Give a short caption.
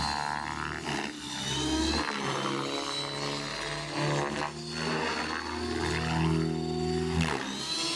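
Electric RC helicopter (Align T-Rex 600E) in aerobatic flight: rotor blades and electric motor whining, the pitch rising and falling over and over as the helicopter manoeuvres.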